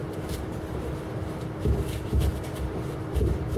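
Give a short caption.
Steel wool rubbing and scratching on a small metal mortar part, in short irregular strokes.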